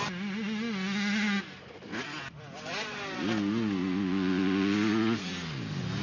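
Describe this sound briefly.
250 cc four-stroke motocross bike ridden hard in third gear.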